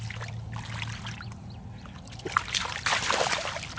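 Irregular splashing and sloshing in shallow, grassy floodwater, growing busier about two and a half seconds in.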